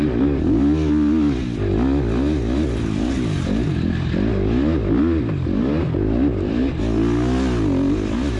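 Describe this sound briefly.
KTM 250 SX-F Factory Edition's single-cylinder four-stroke motocross engine with an FMF exhaust, revving up and down constantly as the bike is ridden hard over a rough dirt trail, heard from a camera mounted on the bike.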